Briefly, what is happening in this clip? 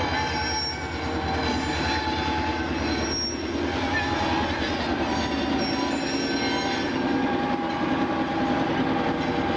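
EMD GP9 diesel locomotive's two-stroke 16-567 engine running steadily as the locomotive moves a cut of hopper cars.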